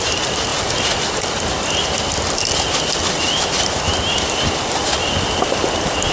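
A small animal chirping over and over, short high chirps about two a second, with scattered faint ticks.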